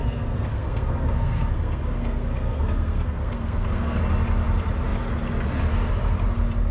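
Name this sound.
truck engine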